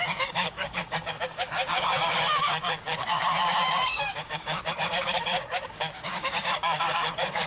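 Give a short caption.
A mallard hen quacks in a steady run of about seven calls.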